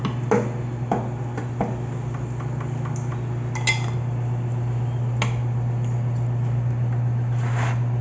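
Light clicks and taps of a utensil against a sauce bowl and an aluminium foil pan as barbecue sauce is spooned onto baked chicken, with one short ringing clink about halfway through. A steady low hum runs underneath.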